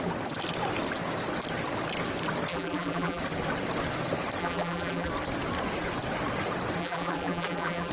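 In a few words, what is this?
duck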